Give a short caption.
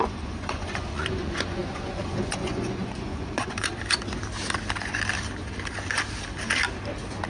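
Hands handling small black cardboard boxes: scattered light clicks, taps and rustles as a box is slid open and a charging cable is lifted out, over a steady low background hum.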